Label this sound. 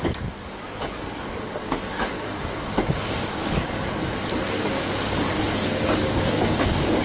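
electric train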